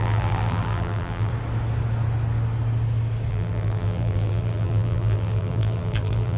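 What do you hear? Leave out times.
Heavy diesel truck engine idling steadily.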